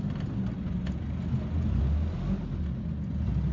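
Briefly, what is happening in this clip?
Jeepney's diesel engine running, heard from inside the open cab while under way.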